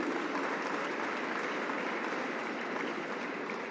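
Audience applauding, the clapping gradually fading away.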